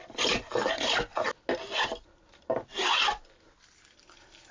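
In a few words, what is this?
hand plane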